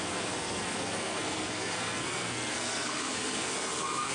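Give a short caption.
Heavy diesel trucks and other traffic driving past close by: a steady engine drone with tyre noise.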